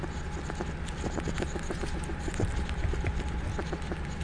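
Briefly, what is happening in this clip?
A pet rat chewing and gnawing food held in its paws, a quick irregular run of small crunchy clicks over a steady low hum.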